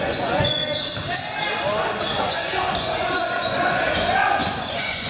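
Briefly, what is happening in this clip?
Volleyball being played on a gymnasium court: the ball being struck and sneakers squeaking on the hardwood floor, with players and spectators talking, all echoing in the large hall.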